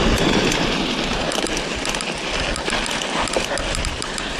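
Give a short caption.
Mountain bike rolling over a dirt and gravel trail: tyre crunch and rattle with many sharp, irregular clicks as something knocks against the handlebar camera.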